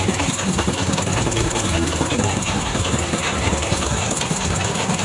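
A fishing boat's engine running steadily with a rapid, even knocking beat.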